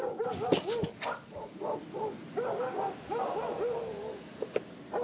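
An animal calling in quick runs of short calls that rise and fall in pitch, several a second, with a few sharp knocks among them.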